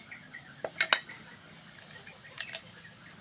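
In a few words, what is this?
cleaver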